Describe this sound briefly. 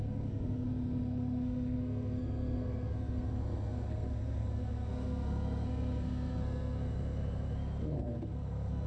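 A vehicle engine running steadily at a constant speed, a loud, even hum that holds unchanged throughout.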